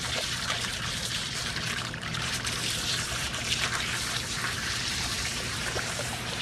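Shallow pool water splashing and trickling steadily as a cat paws and wades in it.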